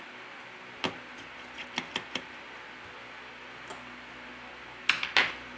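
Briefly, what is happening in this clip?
A few small, sharp clicks and taps of hard objects, as small repair tools and parts are handled on the bench.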